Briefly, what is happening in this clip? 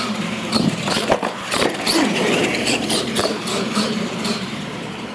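R/C monster truck driving freestyle: its motor whines up and down as it accelerates and brakes, with scattered sharp knocks and clatters as the tyres and chassis hit the floor and plywood ramps.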